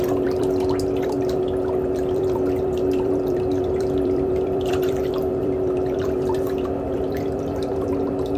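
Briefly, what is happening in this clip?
A steady hum with a fixed low pitch, like a running motor.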